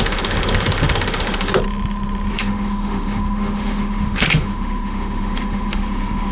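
Steady hum of the boat's trolling motor. Over it, a fast fine ticking from the fishing reel as line pays out stops suddenly about one and a half seconds in. Then come a few sharp clicks and one louder knock as the rod is set into its rod holder.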